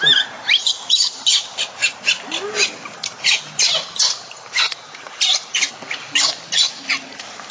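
Baby macaque crying in rapid, short, high-pitched squeals, about three a second, a few rising and falling in pitch near the start.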